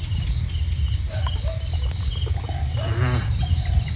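Insects chirping in short, regularly repeated high trills over a steady low rumble, with one short animal call about three seconds in.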